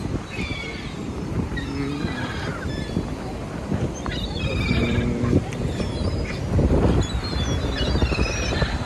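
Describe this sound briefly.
Gulls and ducks calling.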